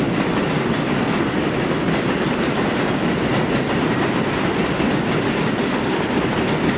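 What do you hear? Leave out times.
Stainless-steel NYC subway train moving off along an elevated steel structure.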